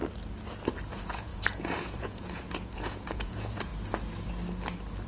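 Close-up chewing of a mouthful of Caesar salad, with lettuce and croutons giving irregular crisp crunches several times a second.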